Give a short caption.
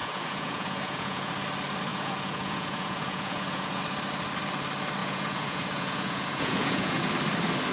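Fire appliance engine running steadily at idle.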